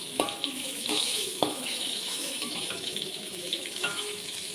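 Brinjal (eggplant) pieces sizzling in hot oil in a wok, with a metal spatula clinking against the wok about four times as the fried pieces are lifted out.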